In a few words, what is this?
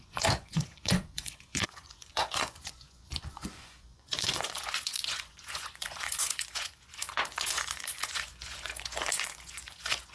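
slime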